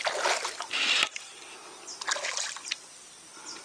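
Hooked largemouth bass thrashing at the water's surface, splashing in two bursts, with one sharp click about a second in.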